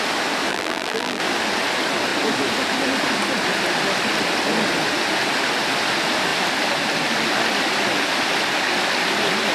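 Fast-flowing river rushing over shallow rapids: a steady, full rush of water that does not let up.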